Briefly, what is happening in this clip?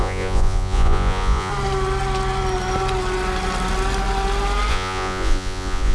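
Lada 4x4 Urban's 1.7-litre four-cylinder engine revving hard under load as it climbs a muddy slope with wheels spinning, its centre differential unlocked and tyres at a high 2.2 bar. The engine note rises and falls with the throttle.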